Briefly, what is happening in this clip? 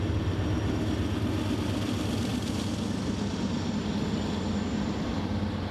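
Freight train rolling past on the rails: a loud, steady rumble with a low hum underneath.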